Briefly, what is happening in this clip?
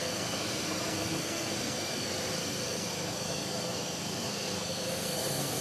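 Electric sharpening grinder running with a steady whine while a blade is pressed to the wheel in about five short hissing grinding passes.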